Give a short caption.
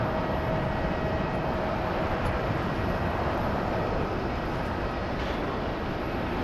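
Jet engines of a Boeing 737 airliner at takeoff power as it lifts off and climbs away.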